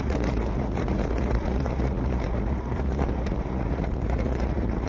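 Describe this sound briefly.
Strong wind buffeting the camera microphone: a loud, steady rushing noise, heaviest in the low end.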